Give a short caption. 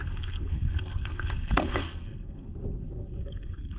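Water sloshing and lapping around a paddleboard floating on a lake.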